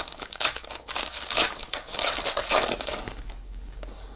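Foil wrapper of an Upper Deck hockey card pack crinkling and tearing as it is ripped open by hand, a dense run of crackles that thins out near the end.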